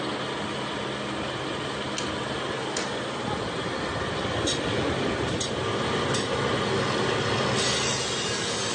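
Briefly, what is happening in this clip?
A bench machine's rotary disc runs with a steady motor hum while curved truck brake-lining blocks are fed against it, giving loud rasping grinding in three stretches.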